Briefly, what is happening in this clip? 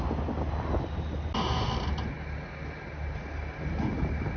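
Heavy diesel engine running steadily with a deep rumble, a faint steady high whine above it, and a few sharp metallic clanks.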